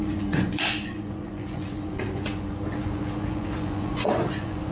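Electric fan running with a steady hum. A sharp click comes just under a second in, and a knock a little after four seconds in as a plastic chair takes a person's weight.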